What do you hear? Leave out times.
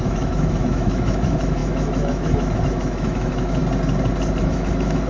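Boat engine idling steadily.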